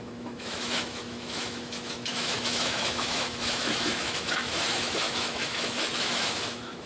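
Rustling and crinkling of shopping bags and packaging as items are rummaged through off to one side. It starts about half a second in and eases off near the end.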